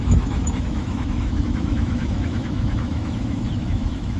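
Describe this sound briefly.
German shepherd panting while walking on a leash, over a steady low rumble.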